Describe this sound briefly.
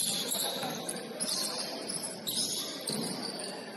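Basketball game play: many short high squeaks of sneakers on the court, the ball bouncing, and players' voices.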